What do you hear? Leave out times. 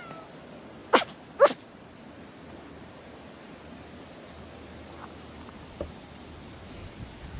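Tuxedo cat meowing.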